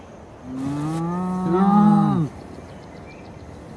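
Spotted hyena giving one long, low call of about two seconds, starting a little under a second in, its pitch held fairly level and then dropping away as it ends.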